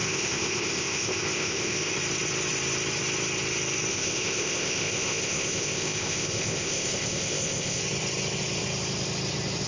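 Snowmobile engines idling steadily.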